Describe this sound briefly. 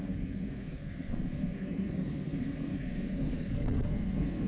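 Street traffic heard from a moving bicycle.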